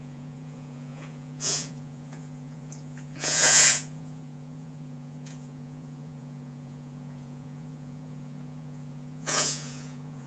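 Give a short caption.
A woman sniffling: four short noisy sniffs.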